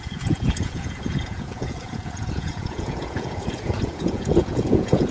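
Water pouring from a drinking-water vending machine into a 19-litre plastic bottle, with the machine's pump running. Irregular low rumbling runs through it.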